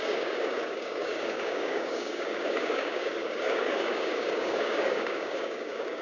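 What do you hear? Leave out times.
Steady rushing noise of a storm raging outside, wind and rain, with a few faint ticks.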